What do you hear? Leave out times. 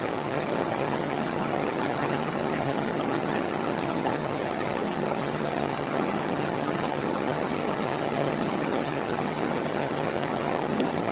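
Mountain stream rushing and splashing over rocks in small cascades: a steady, unbroken rush of water.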